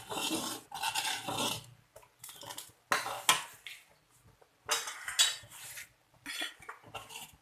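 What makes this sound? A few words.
ladle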